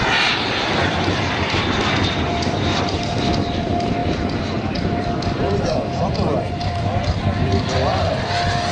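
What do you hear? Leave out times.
Radio-controlled turbine jets flying passes overhead: a continuous jet whine with a rush of air.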